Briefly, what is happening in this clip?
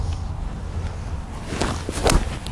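Golf club swinging through with a short swish.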